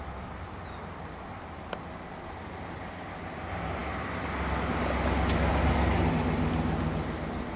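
1957 Ford Thunderbird's 312 cubic-inch V8 running as the car drives up and passes by, its low engine note growing louder to a peak about six seconds in, then fading away. A short click about two seconds in.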